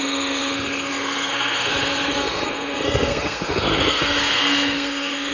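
Handheld electric mixer running steadily, its beaters whirring through eggs and oil in a stainless steel bowl. About three seconds in it grows louder and rougher for a second or so, as the beaters work against the side of the bowl.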